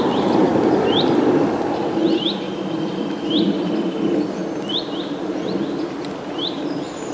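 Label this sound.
bird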